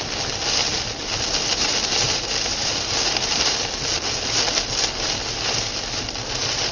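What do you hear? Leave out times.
Torrential rain pelting a moving car's windscreen and roof, heard from inside the cabin. It is a steady, dense hiss crackling with countless drop impacts.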